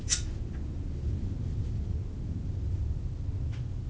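Small clicks from wires and a hand tool being handled in a motorcycle headlight bucket: one sharp click about a third of a second in, then a faint tick just after it and another near the end, over a low steady background rumble.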